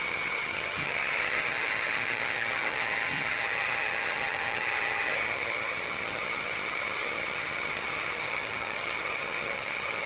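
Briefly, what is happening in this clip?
Small cooling fans whirring steadily: the 5.5 W diode laser module's fan and the controller's power-supply fan, both running while the laser is powered.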